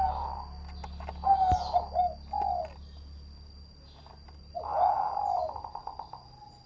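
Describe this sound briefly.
Bangkok-type zebra dove (perkutut) cooing.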